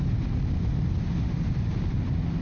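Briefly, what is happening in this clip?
Royal Enfield Classic 350 single-cylinder engine running steadily under way at road speed, heard through a microphone inside the rider's helmet along with wind noise.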